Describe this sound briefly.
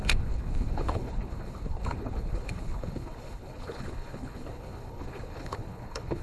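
Wind buffeting the microphone and small waves slapping against a fishing boat's hull, with scattered sharp taps.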